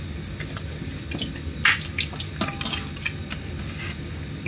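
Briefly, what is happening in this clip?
Hands kneading and squeezing seasoned raw pork in a stainless steel bowl: soft wet squelching with a few sharp clicks or slaps.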